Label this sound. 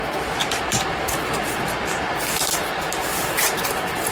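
binder pages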